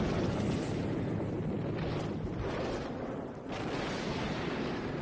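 Thunderstorm noise: a loud, continuous rumble of thunder mixed with wind on the microphone, swelling several times.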